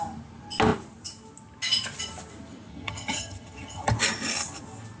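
Chinese cleaver cutting through luncheon meat and knocking onto a plastic cutting board: one sharp knock about a second in, followed by lighter scraping and handling noises near the middle and end.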